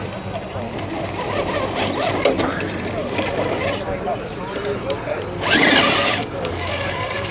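Electric RC rock crawler's motor and gearbox whirring as it crawls slowly up a rock face, with tyres scrabbling over the stone. A single sharp click comes about two and a half seconds in, and a louder rush of noise about six seconds in.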